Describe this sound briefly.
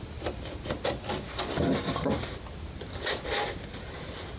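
Hand-handling sounds of a vintage Garantie coffee grinder's domed metal bowl on its wooden top plate.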